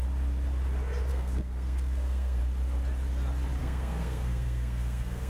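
Porsche 918 Spyder's 4.6-litre V8 idling steadily as the car creeps forward at low speed, its pitch shifting slightly about three and a half seconds in. A sharp click sounds just after the start.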